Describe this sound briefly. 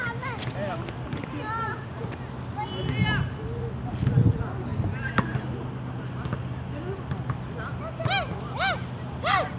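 Distant shouts and calls from players during an outdoor basketball game, with a basketball bouncing on the hard court from time to time. A steady low hum runs underneath.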